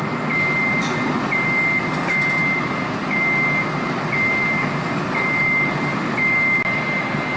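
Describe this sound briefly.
Travel alarm of a small self-propelled work platform beeping as it crawls along.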